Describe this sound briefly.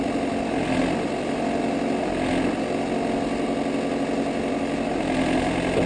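Wood-Mizer LT70 band sawmill's engine running steadily while the saw head is parked and not cutting.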